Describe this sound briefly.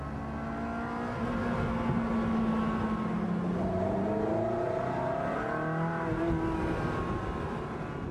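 Ferrari 360 Spider's V8 engine idling steadily.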